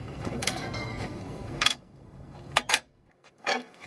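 Metal clinks and scraping as a 10-inch carbide-tipped table saw blade is worked off its arbor by hand: a dense clatter for about two seconds, then a few separate sharp clicks.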